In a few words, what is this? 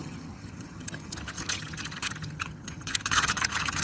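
coffee sachet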